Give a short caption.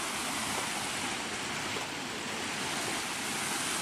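Stream water rushing and splashing over a shallow stone ford: a steady, even rush.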